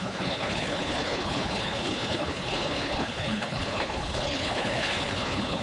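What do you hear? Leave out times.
Norfolk Southern double-stack intermodal freight train's well cars rolling past at speed: a steady loud rumble of steel wheels on rail with clicks at the rail joints, and a thin, steady, high squeal above it.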